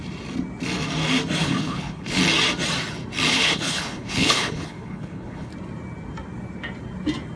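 Japanese pull saw crosscutting a narrow wooden strip: about half a dozen rasping strokes, the last ones quicker and louder, ending about four and a half seconds in. Two light clicks follow near the end.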